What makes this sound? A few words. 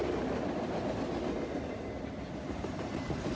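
freight train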